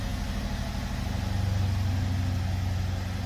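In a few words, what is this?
car engine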